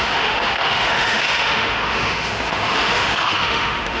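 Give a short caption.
Hockey skate blades scraping and gliding on ice in a steady hiss, with several sharp clicks of a hockey stick on puck and ice.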